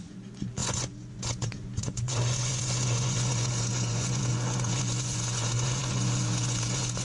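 Electric arc welding on steel: the arc stutters and restarts a few times, then settles into a steady crackling hiss for about five seconds before cutting off suddenly near the end, over a steady low hum.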